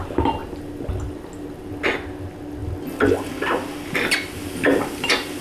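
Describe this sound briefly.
Plastic droppers being squeezed to squirt vinegar onto baking soda: a series of short, wet squirts and splutters, about eight or nine of them.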